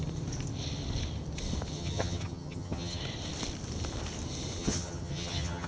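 Footsteps of a person walking on a dirt track scattered with leaves and twigs, an uneven series of light steps and clicks.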